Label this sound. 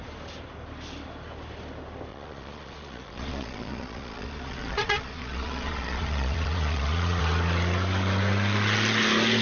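rally car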